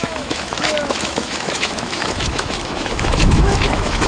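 Running footsteps of several runners, with faint voices in the background. A low rumble builds near the end.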